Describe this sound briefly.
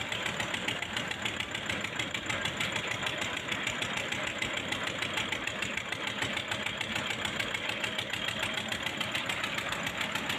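Truck-mounted borewell drilling rig's engine running steadily with a fast, even pulse.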